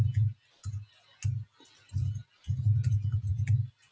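Typing on a computer keyboard, keys clicking in short irregular runs with pauses between them, the longest run near the end, while a password is entered.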